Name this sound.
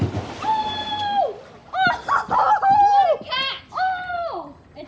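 splash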